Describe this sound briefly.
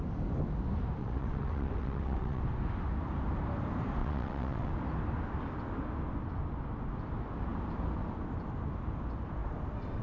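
Steady wind rush and road noise on the microphone while riding a motorbike at speed in traffic.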